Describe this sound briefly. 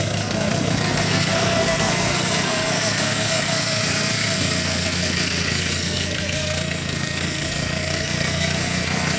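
Monster Moto MM-K80 go-kart's small four-stroke single-cylinder engine running steadily as the kart drives.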